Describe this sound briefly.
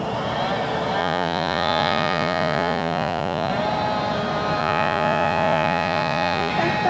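Steady outdoor background rumble.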